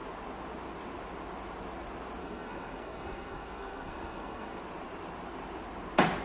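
Steady background hiss, then three sharp knocks about half a second apart near the end: a laminated particleboard table panel being struck by hand to seat it onto its fittings during flat-pack assembly.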